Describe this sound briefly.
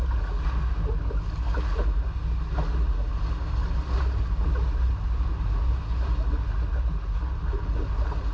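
Wind buffeting the microphone and water rushing past the hull of a sailboat under way, a steady low rumble with a hiss of water.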